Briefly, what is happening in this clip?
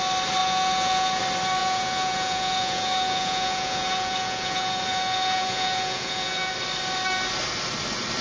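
CNC router's spindle running at a steady whine while its bit cuts into a pine blank, with continuous cutting noise.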